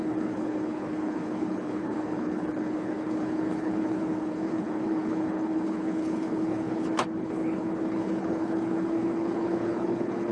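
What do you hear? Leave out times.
Car driving in slow city traffic, heard from inside the cabin.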